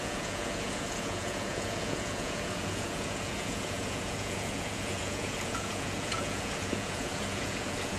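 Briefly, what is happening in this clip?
Aquarium sponge filters bubbling: a steady watery hiss with a few faint ticks, over a steady low hum.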